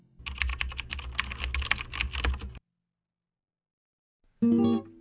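Rapid typing on a computer keyboard, dense clicking for about two seconds, then stopping. Near the end, plucked guitar notes begin.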